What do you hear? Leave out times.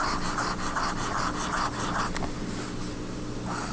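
Fountain pen nib (Sailor 1911S, Zoom nib) scratching across paper while writing a run of connected loops.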